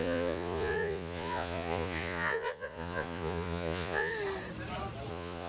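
Crowd chatter: many people talking at once over a steady low rumble, cutting off suddenly at the end.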